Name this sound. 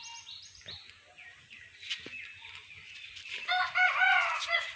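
rooster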